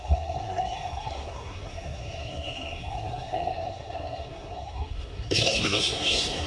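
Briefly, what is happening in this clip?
A distant siren wailing: long, slow tones that rise and fall, two overlapping.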